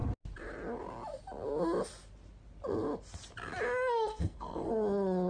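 French bulldog vocalising in a series of whining, grumbling calls that rise and fall in pitch, the loudest about two-thirds of the way through, followed by a longer call that falls away.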